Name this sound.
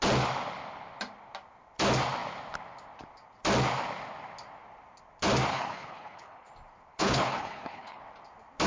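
handgun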